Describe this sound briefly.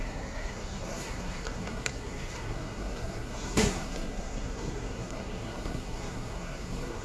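Steady background noise of a room.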